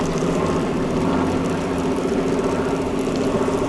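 Steady riding noise of a bicycle rolling along a paved street: tyre and wind noise on a handlebar-mounted camera, with a steady low hum under it.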